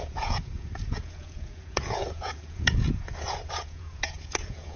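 Steel spoon stirring chicken and brinjal pieces in a metal pot, scraping the pot and clinking sharply against it several times.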